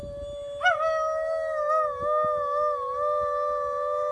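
A woman howling through cupped hands and a dog howling along with her: two long, held howls overlapping, the second voice joining about a second in with a slightly wavering pitch.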